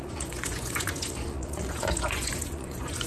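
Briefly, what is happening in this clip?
Gloved hand squishing raw chicken pieces in a wet cornstarch marinade in a bowl: soft, irregular wet squelches and small clicks.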